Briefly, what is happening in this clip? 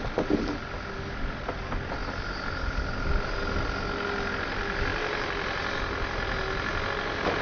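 Compact tracked excavator with a log grapple handling logs.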